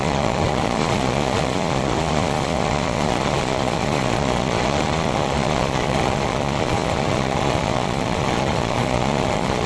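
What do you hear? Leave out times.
Cessna 150's Continental O-200 four-cylinder engine and propeller running steadily in flight, heard from inside the cockpit along with wind noise.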